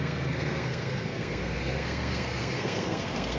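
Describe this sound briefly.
Diesel engine of a Kobelco SK380 hydraulic excavator running, a deep steady drone that shifts in pitch a few times.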